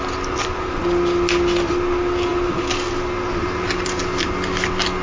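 Light, irregular clicks and ticks of small metal shims and flanged bearings being picked up and handled between fingers. A faint steady tone sits behind them, changing pitch every second or so.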